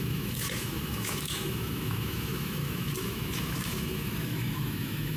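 Raw chicken gizzards being pushed by hand off a plate and dropping into a pot of hot water: a few soft wet plops and clicks, most between a half and one and a half seconds in, over a steady low rumble.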